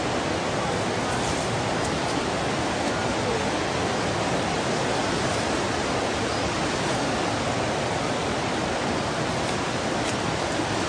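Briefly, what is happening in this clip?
Running water rushing steadily, an even, unchanging wash of noise.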